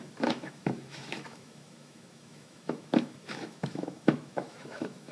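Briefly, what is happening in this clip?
Toco toucan playing inside a fabric-covered sewing box, its bill knocking and rattling against the box in irregular sharp clicks and thunks, some in quick clusters.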